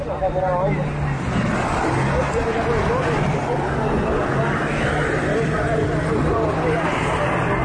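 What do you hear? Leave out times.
Beach crowd chatter over the steady low hum of motorboat outboard engines idling near the shore.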